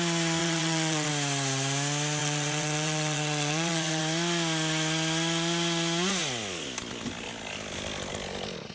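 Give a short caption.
Top-handle chainsaw revving and cutting through a tulip poplar limb, its engine pitch sagging and recovering as the chain bites.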